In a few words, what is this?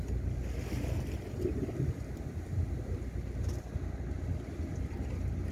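wind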